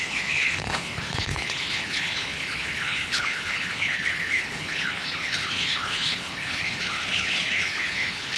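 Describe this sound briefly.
Many small birds chirping and twittering together in a steady chorus.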